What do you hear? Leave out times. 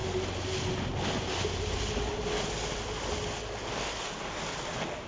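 Wind and water rushing past the hull of a boat under way, a steady wash of spray and wind noise.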